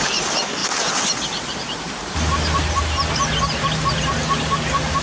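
Red-fronted barbet singing: a long, even series of short notes, about four or five a second, starting a little past halfway. Before that, scattered high chirps of other small birds.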